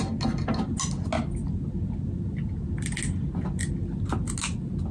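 Snow crab leg shell being cut with kitchen scissors and pulled apart by hand: scattered sharp snips and crackles of shell, over a low steady hum.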